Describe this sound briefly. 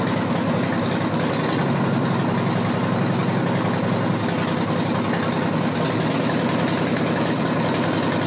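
Harley-Davidson Fat Boy's 1340 cc Evolution V-twin idling steadily while it warms up, on its first run after a top-end rebuild.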